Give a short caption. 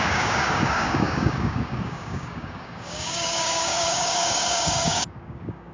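Amtrak's Crescent, led by an ACS-64 electric locomotive, passes at speed with a loud rumble of wheels on rail and rushing air, while an NJ Transit bi-level push-pull train draws into the station with a bell ringing in regular strokes.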